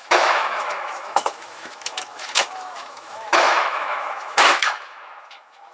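Gunshots on a shooting range's firing line: loud shots about half a second in, about three and a half seconds in and about four and a half seconds in, the last the loudest, with fainter single shots between them. Each loud shot trails off in a long echo.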